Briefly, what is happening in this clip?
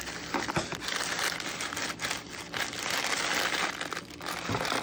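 Tissue paper crinkling and rustling as it is handled and unfolded, with paper tearing as the wrapping's seal is broken.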